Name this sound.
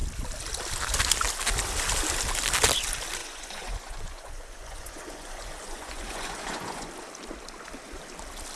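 waves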